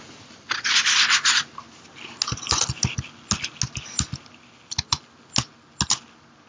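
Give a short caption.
Computer keyboard being typed on: irregular key clicks in several short bursts.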